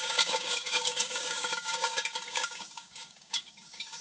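A metal utensil scraping and clinking around the inside of a cast iron Dutch oven, spreading oil over it; the scraping goes on for about three seconds, then thins to a few scattered clicks.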